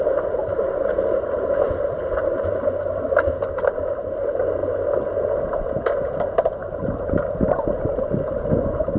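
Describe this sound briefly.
Muffled underwater sound from a camera submerged in a pool during an underwater hockey game: a steady rush of water and bubbles with scattered clicks and knocks from sticks and puck on the pool floor.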